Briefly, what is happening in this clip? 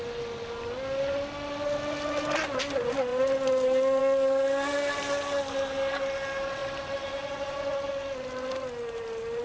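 Brushless electric motor of a Playtron Candy RC speed boat running at speed: a steady high whine.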